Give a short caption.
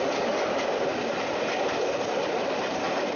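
A train whistle holds a steady chord.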